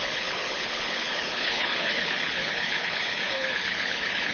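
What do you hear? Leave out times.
Band sawmill running, its band blade ripping lengthwise through a large teak cant.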